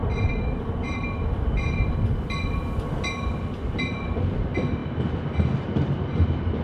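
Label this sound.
train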